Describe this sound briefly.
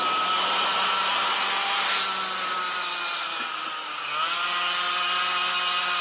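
Single-cylinder 100cc two-stroke kart engine at high revs, heard from on board the kart. The revs fall off and climb back several times as the kart goes through the corners.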